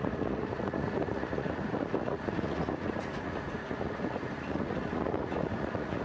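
Steady running noise of a train on a railway viaduct, a dense rumble and rattle, with wind on the microphone.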